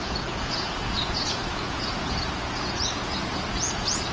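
Steady background hiss with a few faint, short rising bird chirps, about three seconds in and twice more near the end.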